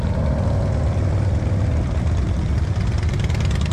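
Motorcycle engines rumbling steadily as a line of bikes rides slowly past on the street, with a rapid exhaust pulse coming through more strongly in the second half.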